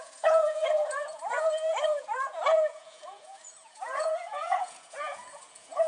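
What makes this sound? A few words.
dog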